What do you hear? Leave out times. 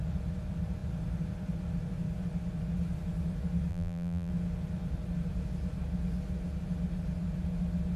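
A steady low rumbling drone that holds unchanged throughout, with a faint higher hum over it; an ominous ambient bed laid under the silent séance scene.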